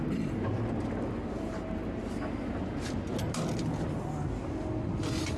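Metal engine-compartment access door of a Komatsu PC1250 excavator being unlatched and opened: a sharp latch click at the start, another click a few seconds later, and a short rushing scrape near the end.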